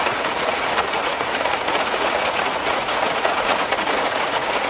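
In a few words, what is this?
rain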